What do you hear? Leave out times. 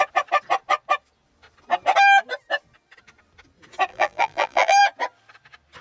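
Chickens clucking in fast runs of short calls, three of them ending in a longer, louder held note, with a rooster crowing among them.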